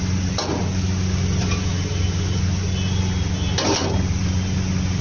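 A metal spatula strikes and scrapes a steel wok of stir-frying chow mein noodles, two sharp strokes, one about half a second in and one about three and a half seconds in, over the steady low hum of the street stove's burner.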